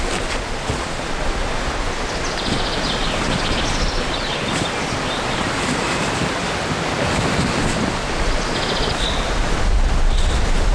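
Steady rushing noise of rain falling on the forest and the flowing water of a creek, with scattered sharp ticks of drops.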